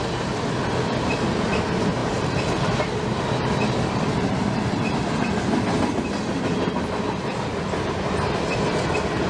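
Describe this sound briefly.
CSX freight train's cars rolling past close by: a steady, loud noise of steel wheels on rail.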